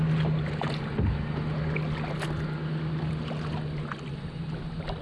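Kayak paddle strokes: the blades dipping and splashing in calm water with scattered drips, and a low knock about a second in, over a steady low hum.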